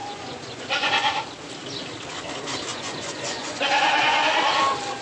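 Livestock bleating twice: a short bleat about a second in, then a longer one of over a second starting about three and a half seconds in.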